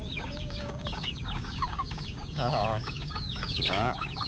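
A flock of chickens and chicks feeding on rice grain: the chicks peep constantly in short, high, falling chirps. Two louder warbling calls from bigger birds come about two and a half and four seconds in.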